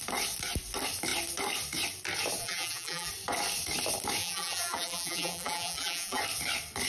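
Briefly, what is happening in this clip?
A wooden spatula stirring spice seeds as they dry-roast in an aluminium pan: continuous scraping with many small sharp clicks as the seeds shift against the pan.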